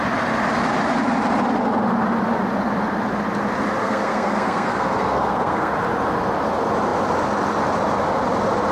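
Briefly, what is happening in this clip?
Jet airliner engines on landing approach: steady engine noise that swells and eases.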